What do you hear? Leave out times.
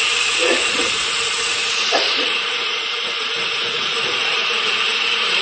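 Power tool cutting through a steel tractor PTO shaft to shorten it.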